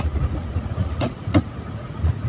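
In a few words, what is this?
handling noise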